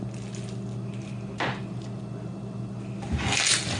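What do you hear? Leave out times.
Clear-glue slime packed with slushy beads being squeezed and poked by hand, giving short crunchy, crackling bursts.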